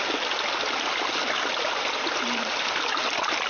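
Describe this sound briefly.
A shallow stream running over rocks, a steady trickling rush.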